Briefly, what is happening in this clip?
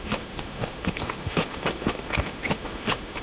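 Close-miked chewing of crispy fried snacks.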